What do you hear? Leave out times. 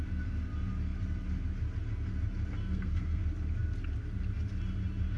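Sportfishing boat's engine running steadily, a constant low rumble, with a few faint clicks of tackle.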